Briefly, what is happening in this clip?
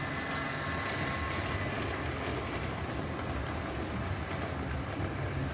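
Model electric train running on a layout's track: a motor whine with a light clatter of wheels on rails.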